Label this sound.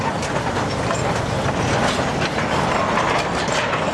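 steam locomotive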